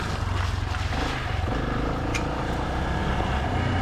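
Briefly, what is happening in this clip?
A vehicle engine running under load on an unpaved forest road, its revs rising and falling.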